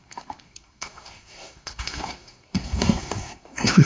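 Rustling and scraping handling noise from a camera and jacket being pushed through a narrow doorway, growing louder in the second half, with a few light clicks first. A loud short low-pitched sound that falls in pitch comes near the end.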